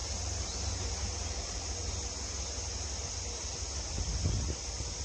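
Steady high-pitched insect chirring with a low rumble underneath; a brief thump about three-quarters of the way through, and faint pitched tones begin near the end.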